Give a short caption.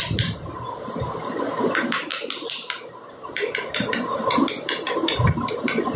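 Sharp clicks and light taps from a parakeet cage, coming in three quick runs.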